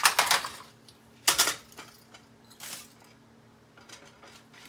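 A few sharp clinks and knocks of dishes and utensils being handled: a cluster in the first second, another about one and a half seconds in, a lighter one near three seconds, then only faint ticks.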